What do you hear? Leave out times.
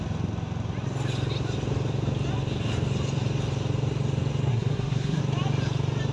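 Steady drone of a moving vehicle's engine and road noise, heard from on board while driving.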